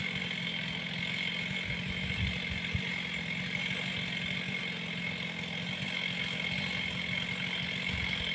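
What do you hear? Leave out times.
Chainsaw idling steadily.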